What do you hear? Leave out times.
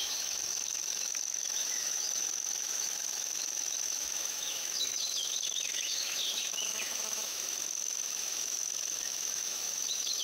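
Meadow insects keeping up a steady, high, continuous trill.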